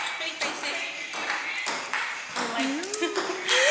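Several women's voices calling out and vocalizing with no clear words, with a long gliding, sung-out voice in the second half.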